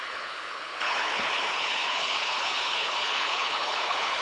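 Steady jet engine noise from airliners. About a second in it steps up abruptly to the louder, closer rush and faint high whine of a Boeing 737-800's CFM56 turbofans on the runway.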